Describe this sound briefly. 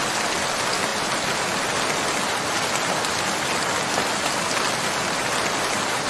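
Steady rain falling, an even, unbroken hiss of many drops with no let-up.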